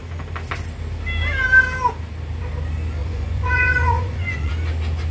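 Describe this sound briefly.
Cat meowing: three drawn-out meows.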